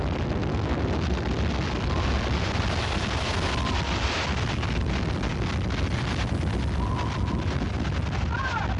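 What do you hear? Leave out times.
Tornado wind rushing past, loud and steady, with heavy wind buffeting on the microphone.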